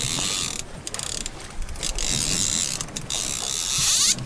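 A fishing reel's drag buzzing as a hooked king mackerel (kingfish) runs and pulls line off, with a couple of brief pauses.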